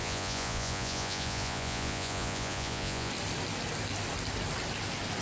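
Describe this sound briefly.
Steady rain falling on grass, paths and paving, an even hiss of raindrops on wet surfaces.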